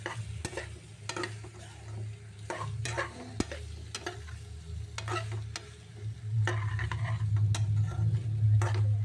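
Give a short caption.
A spatula stirring macaroni and red sauce in a metal pan on the stove, scraping and knocking against the pan in irregular strokes while the pasta fries.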